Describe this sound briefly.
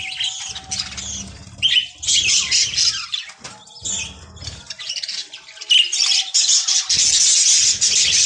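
A flock of budgerigars chattering and chirping continuously.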